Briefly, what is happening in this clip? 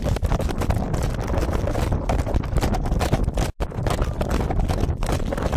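Loud, continuous scraping, rubbing and buffeting from a phone microphone taped to a moving dog's collar, with wind on the microphone and rapid knocks as it bounces.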